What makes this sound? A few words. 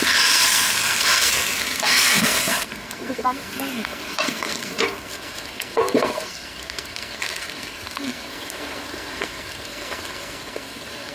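sizzling wok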